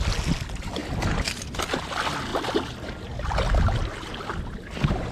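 Shallow water splashing and sloshing around a wader's legs and a small landed bluefish, irregular and continuous, with its loudest surge about three and a half seconds in.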